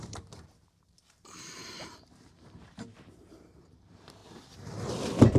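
Scrapes and knocks of someone working by hand in a tight closet: a brief scrape just after the start, a higher-pitched scrape about one and a half seconds in, a small click, then a louder stretch of shuffling ending in a heavy thump just before the end.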